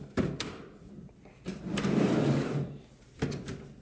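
Plastic sections of a TJ4200 ceiling air inlet being slid together and snapped into place: a few sharp clicks, a louder sliding scrape of about a second around the middle, then a couple more clicks near the end.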